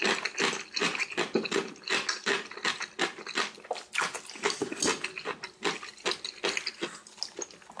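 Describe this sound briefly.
Close-miked eating of noodles. First comes a run of quick wet chewing and mouth clicks.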